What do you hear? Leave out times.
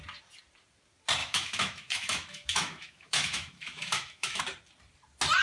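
A young child's quick footsteps knocking on a hardwood floor.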